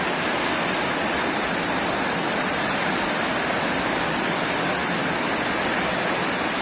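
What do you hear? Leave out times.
Steady rushing of a river flowing over shallow rapids.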